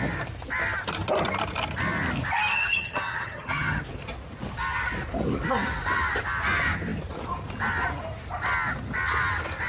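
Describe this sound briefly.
Animal calls in many short, separate bursts throughout, sounding like birds cawing, with a dog now and then and people's voices in the background.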